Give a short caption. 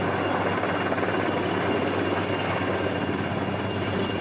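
Helicopter hovering close by, a steady rotor noise with a thin high whine over it.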